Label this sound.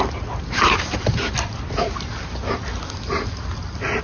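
dog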